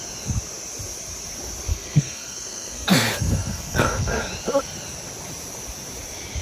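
A man puffing and spluttering as he breathes with his mouth at the water surface, a cluster of loud puffs about two and a half to four and a half seconds in, over a steady high insect drone.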